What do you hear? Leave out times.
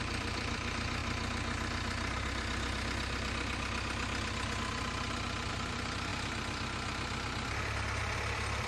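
JCB 3DX backhoe loader's diesel engine running steadily.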